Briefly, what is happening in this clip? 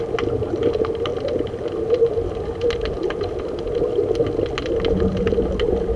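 Muffled underwater ambience picked up through a camera's waterproof housing.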